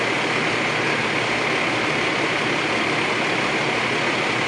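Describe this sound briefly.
Bucket truck's engine running steadily, with a mechanical rattle.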